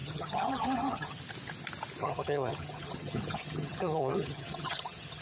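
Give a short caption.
A man wading and groping through waist-deep mud and shallow water: irregular sloshing and squelching with scattered sharp smacks and splashes.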